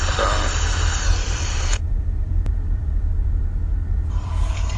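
Steady low rumble with a hiss over it, no words; the hiss drops away for about two seconds midway, leaving only the rumble and a faint click.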